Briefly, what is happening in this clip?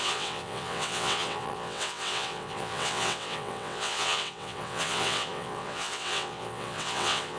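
Electric drum concrete mixer running.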